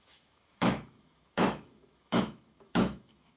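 A screwdriver struck down four times onto a Sony Ericsson Xperia Active smartphone lying on a wooden workbench: four sharp knocks, about three quarters of a second apart, that leave the phone undamaged.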